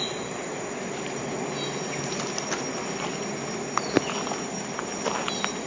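Steady, high-pitched drone of insects in the forest, with a few light ticks, the sharpest about four seconds in.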